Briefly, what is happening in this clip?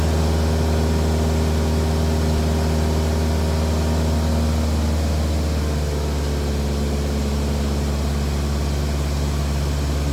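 Single-engine light aircraft's piston engine and propeller droning steadily, heard inside the cabin.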